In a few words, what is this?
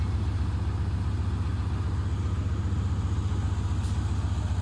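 diesel locomotive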